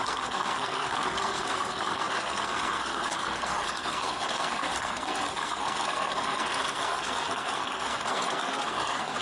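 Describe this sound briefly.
E-Z Renda automatic wall-plastering machine running steadily, its motor and mechanism working as it presses mortar onto a block wall.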